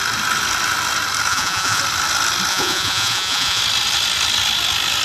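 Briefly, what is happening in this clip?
Small geared electric motors of two model tractors whirring and grinding steadily as they strain against each other on a chain in a tug-of-war.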